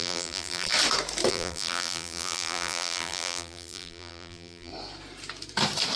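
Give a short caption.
Irregular crinkling, crackling and clicking of things being handled, in short clusters with quiet gaps between them.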